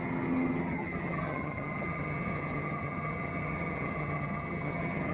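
E-flite Apprentice's electric motor and propeller whining at flying speed, heard up close from on board with air rushing past. The whine drops in pitch about a second in, then holds steady.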